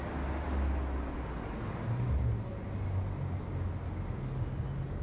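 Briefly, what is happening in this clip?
Street traffic.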